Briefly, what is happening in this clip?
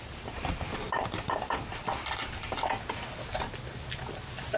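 Doberman eating a raw meal from a glass bowl: irregular wet chewing, gnawing and smacking on raw chicken.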